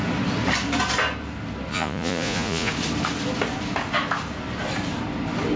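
Dishes and cutlery clinking and clattering: a string of sharp clinks, a cluster about half a second in and several more in quick succession about one and a half to four seconds in, over a steady background noise.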